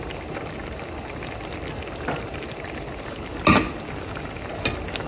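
Tomato-based beef stew simmering in a skillet on a gas stove, a faint steady bubbling and sizzling crackle. One sharp knock sounds about three and a half seconds in.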